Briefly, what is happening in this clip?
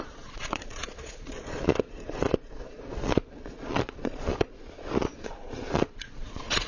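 Shaved ice being chewed and crunched close to a clip-on microphone, mouthful after mouthful, in a dense run of crackly crunches.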